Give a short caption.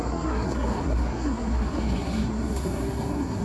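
Summer outdoor ambience: insects trilling steadily at a high pitch over a low, steady rumble.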